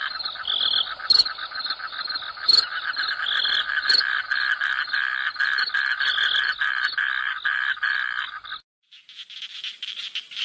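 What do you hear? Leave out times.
A mosquito's wavering whine.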